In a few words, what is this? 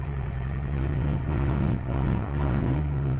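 truck engine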